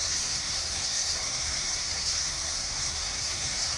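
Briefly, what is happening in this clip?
Park fountain's central jet and ring of arcing jets splashing steadily into its pool, a constant hiss of falling water.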